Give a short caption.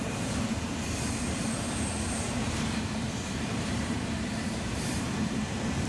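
Double-stack intermodal freight train cars rolling steadily past: a continuous heavy rumble of steel wheels on rail, with brief high-pitched wheel squeals coming and going.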